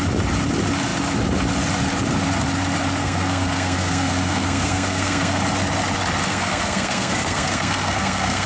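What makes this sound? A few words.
combine harvester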